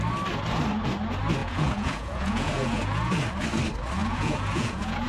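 Compact tractor engine running and working under changing load, its pitch rising and falling as it pushes through brush and small trees, with branches snapping and crackling throughout.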